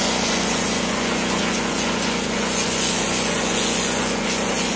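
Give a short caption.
Electric pressure-washer pump running with the hiss of water spraying into a mini-split heat pump's indoor fan wheel and coil.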